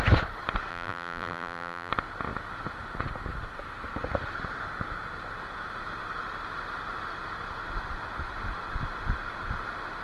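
Steady rush of a shallow, rocky mountain stream, with a burst of loud knocks and rubbing at the very start as a hand handles the camera, and a few faint clicks later on.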